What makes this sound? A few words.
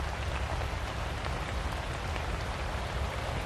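rain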